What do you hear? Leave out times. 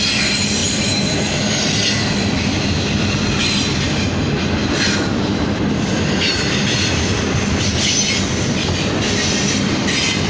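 Double-stack intermodal container train rolling past at close range, a steady rumble of steel wheels on rail with high-pitched wheel squeal that comes and goes.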